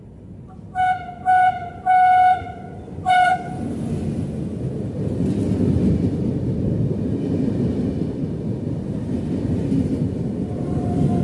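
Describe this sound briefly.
Train horn sounded in four short blasts, the third the longest, from an approaching regional train with double-deck coaches.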